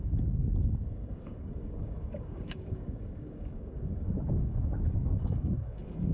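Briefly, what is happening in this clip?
Wind buffeting an open-air camera microphone: a low, uneven rumble that swells and fades, with a few faint clicks.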